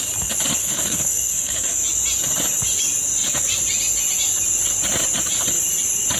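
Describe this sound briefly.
Steady high-pitched drone of forest insects, with scattered small clicks and light splashes from hands working in shallow stream water.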